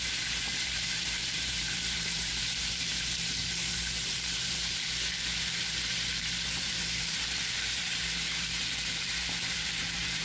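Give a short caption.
Chicken drumsticks deep-frying in hot oil in a pan: a steady sizzle.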